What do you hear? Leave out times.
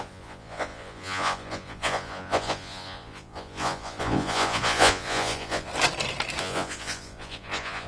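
Blue stencil vinyl being peeled off a painted wooden board and crumpled by hand: a crackling, crinkling rip full of small ticks that comes and goes, with a few short quieter spells.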